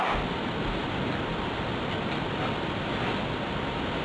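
Steady background hiss of a quiet room, with a brief soft noise at the very start and no other distinct sound.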